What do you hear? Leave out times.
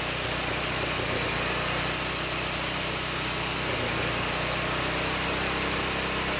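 Small single-cylinder gasoline engine running steadily at constant speed, driving a homemade rice threshing drum as rice stalks are fed through, the engine's drone mixed with a dense whir of machine and straw noise.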